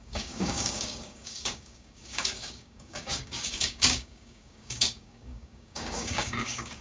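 Polyester tennis string being pulled through the grommet holes of a racquet frame: irregular swishing and rustling runs as the string slides through, with a few sharp light clicks.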